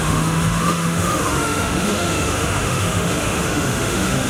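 Off-road buggy's engine running with a steady low drone as the buggy works up a steep, muddy bank.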